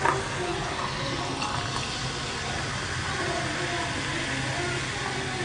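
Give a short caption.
Cherry Coke poured over ice in a tall glass.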